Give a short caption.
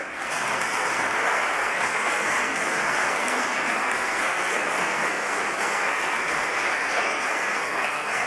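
Audience applauding: it starts suddenly, goes on as a steady dense clapping.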